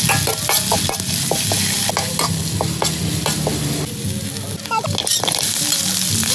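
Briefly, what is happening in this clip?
Food frying in a hot pan.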